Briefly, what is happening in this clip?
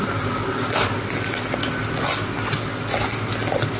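Tape-wrapped cardboard box being torn open by hand: packing tape and cardboard flaps crinkling and ripping, with irregular sharp crackles and knocks.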